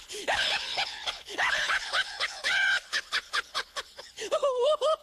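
Human laughter dubbed over the footage of the lion: a long run of high-pitched giggling and snickering in quick repeated bursts, turning into shorter chuckles in the second half.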